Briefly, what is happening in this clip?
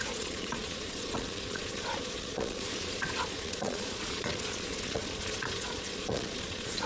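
Food frying and sizzling in a hot pan while a spatula stirs it.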